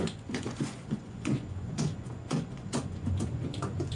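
Pink fluffy slime, made with shaving cream and baby powder, clicking and popping as hands knead and poke the lotion into it: a string of short sharp clicks, irregular, about two or three a second.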